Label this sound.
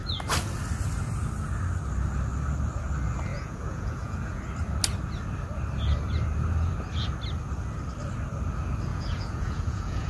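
bird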